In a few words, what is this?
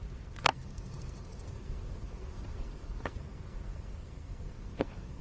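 model rocket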